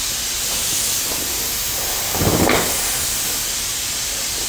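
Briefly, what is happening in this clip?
Steady background hiss.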